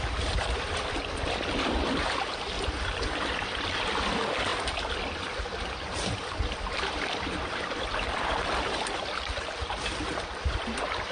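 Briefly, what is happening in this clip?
Shallow water sloshing and splashing around boots and gloved hands as sticks and debris are pulled from a clogged culvert pipe inlet, with scattered cracks and rustles of brush.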